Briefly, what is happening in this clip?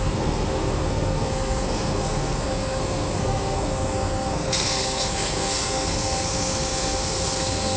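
ESAB CNC plasma cutter cutting 1/4-inch mild steel: a steady loud hiss with a constant whine.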